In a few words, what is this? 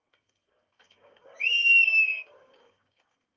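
animal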